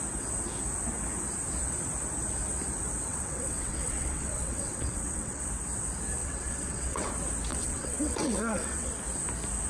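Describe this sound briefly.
Insects keep up a steady high-pitched drone. A few sharp knocks come at intervals, and brief distant calls are heard.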